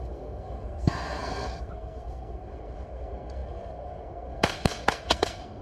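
A bundle of small firecrackers going off in a rapid string: about ten sharp bangs in a second and a half, starting near the end. A brief hiss about a second in comes before them.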